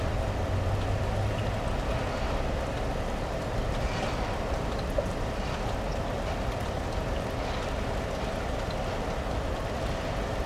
Dekerta, Kraków, Poland - (754 XY) Rooftop window atmo
Recording consists of automated opening a rooftop window, evening atmosphere, and closing back the window.
XY stereo recording made with Rode NT4 on Tascam DR100 MK3.